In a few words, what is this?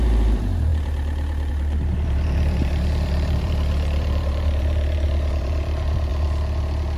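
excavator engine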